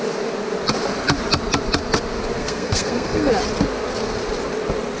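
Honey bees humming steadily around an open nucleus hive, with a bee passing close by about three and a half seconds in, its buzz falling in pitch. Between about one and two seconds in, a quick run of about six sharp knocks.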